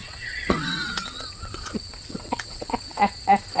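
Crickets or other insects drone steadily in rural surroundings. A short sharp knock comes about two-thirds of a second in, and a wavering, falling whistle follows for about a second. Brief laughter comes near the end.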